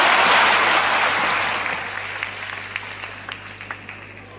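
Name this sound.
applause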